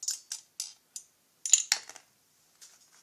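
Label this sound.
tool handling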